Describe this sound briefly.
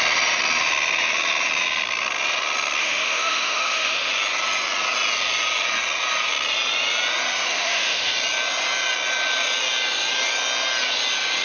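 Corded electric rotary polisher running with a foam pad pressed against a van's painted body panel, polishing in glaze: a steady motor whine whose pitch wavers slightly as the pad is worked across the paint.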